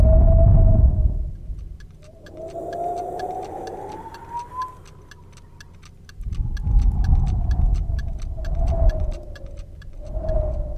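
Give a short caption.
A thin whistling tone that slowly wavers up and down over surges of low rumble, like wind howling in gusts.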